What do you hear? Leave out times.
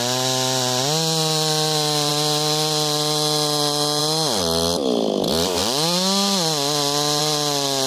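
Stihl MS 260 Pro chainsaw with an opened-up muffler and a single-raker carbide chain, running at high revs as it cuts through a log.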